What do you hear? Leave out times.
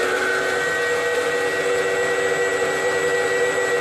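Electric blade spice grinder running steadily with a loud motor whine, grinding coriander seeds, black peppercorns and dried red chili.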